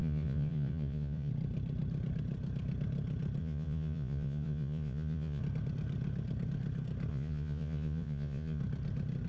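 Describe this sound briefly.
Boat's outboard motor running steadily at low trolling speed, a constant low drone.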